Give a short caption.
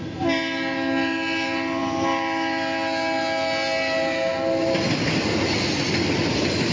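Freight train locomotive's air horn sounding a chord of several notes: a short blast.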